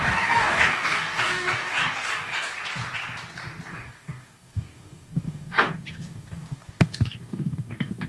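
Audience applause tailing off over the first few seconds, followed by scattered taps and knocks.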